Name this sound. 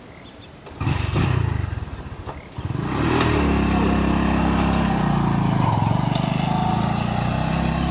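engine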